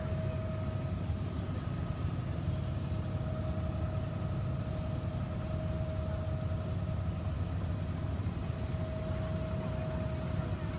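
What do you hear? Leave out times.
Abra water taxi's inboard diesel engine running steadily, heard from aboard: a constant low rumble with a steady hum-like tone above it.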